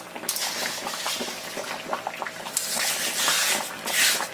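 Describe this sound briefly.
Wet coarse rock salt crunching and scraping as a hand presses and packs it over a whole fish, a steady run of small crackles.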